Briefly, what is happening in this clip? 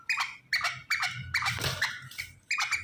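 Cockatiels chirping and squeaking rapidly and almost without pause while mating.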